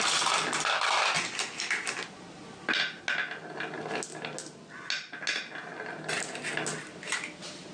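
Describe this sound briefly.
Glass marbles rolling down a carved wooden wavy-groove track and clacking against one another as they pile up behind a stopper.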